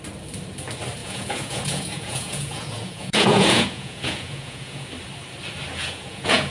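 Chapati cooking on a flat pan: oil crackling lightly after being spooned on, with handling noises, a loud thump about three and a half seconds in and a shorter one near the end.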